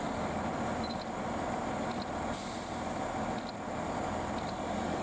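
Great Western Railway Class 165 diesel multiple unit idling at a station platform: its underfloor Perkins diesel engines give a steady rumble with a steady whine. A short hiss rises over it about two and a half seconds in.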